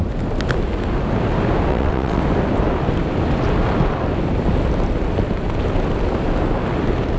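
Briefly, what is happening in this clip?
Steady wind noise rushing over the camera microphone during a parachute descent under an open canopy.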